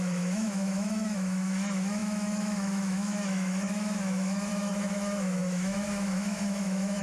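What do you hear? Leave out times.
FPV freestyle quadcopter's motors and propellers buzzing loudly in flight. The pitch holds steady but wavers and dips briefly as the throttle changes.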